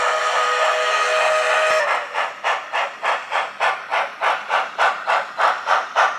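Model steam locomotive sound: a chime steam whistle held for about two seconds, then steady exhaust chuffing at about three beats a second as the engine runs.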